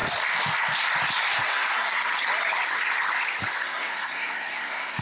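Audience applauding: steady clapping from many hands that eases off slightly toward the end.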